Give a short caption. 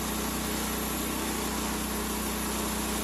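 Homemade band sawmill running steadily under load, its small gasoline engine driving the band blade as it cuts through a 36-inch live oak log, with a high hiss over the engine note.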